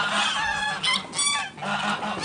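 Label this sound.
goose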